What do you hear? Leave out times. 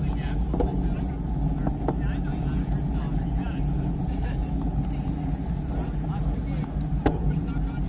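Steady rush of wind across the microphone of a bike-mounted action camera while riding a road bike at speed, mixed with tyre and road noise.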